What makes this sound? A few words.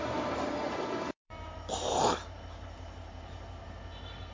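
diesel locomotive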